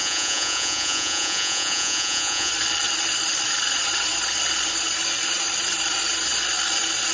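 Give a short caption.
Handheld electric core drill running steadily under load, its diamond core bit grinding dry into granite, with a compressed-air blow gun hissing at the cut to clear the dust.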